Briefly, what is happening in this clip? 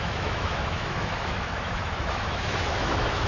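Steady rushing noise, with a low buffeting rumble of wind on the microphone.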